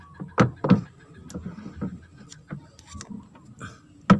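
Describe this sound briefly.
Electrical insulating tape being pulled off the roll and wrapped around the new motor capacitor's wire joints, with a few sharp crackles and snaps.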